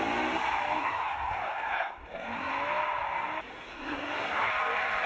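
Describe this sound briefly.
BMW M6 drift car sliding sideways, its engine revving up and down again and again over the squeal of skidding tyres.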